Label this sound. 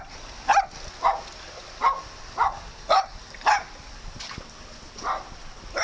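dog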